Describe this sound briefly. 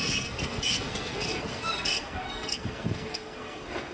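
Passenger coaches of a heritage steam train rolling slowly past at close range, their wheels clicking and clacking over the rails.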